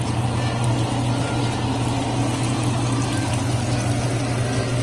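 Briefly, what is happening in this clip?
Beef burger patties sizzling steadily in a hot nonstick frying pan, over a constant low hum.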